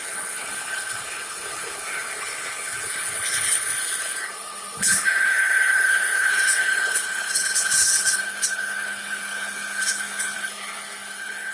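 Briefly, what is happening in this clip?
CNC wood lathe cutting a spinning wooden spindle blank: a steady high-pitched motor whine over a low hum, with wood-cutting noise that swells and fades as the tool travels along the piece.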